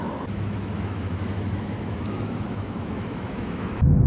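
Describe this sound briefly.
Steady background hiss.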